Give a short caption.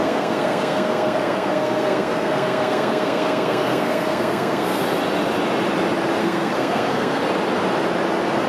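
E2 series Shinkansen train rolling slowly into a station platform.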